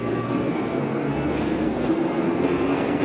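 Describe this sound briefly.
Vintage subway train running on the rails, a steady rumble with scattered wheel clacks over rail joints, growing louder as it goes.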